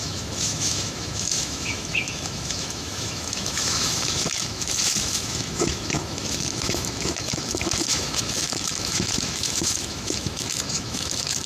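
Leaves and stems rustling and snapping as someone moves through dense leafy undergrowth, in irregular crackles and clicks from about four seconds in. Before that there is only a faint outdoor background with two short high chirps.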